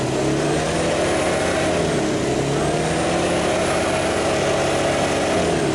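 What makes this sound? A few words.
engine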